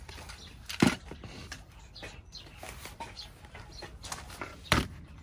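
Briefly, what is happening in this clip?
About five sharp knocks and clunks at uneven intervals, like hard objects being set down or bumped, over faint background noise.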